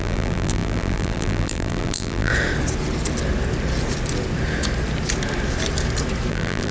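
Small sharp plastic clicks and handling rustle of wiring connectors as a fuel injector plug is unplugged and a Power Commander harness plug is worked into place. The clearest clicks come about one and a half seconds in, another about four and a half seconds in, over a low steady hum.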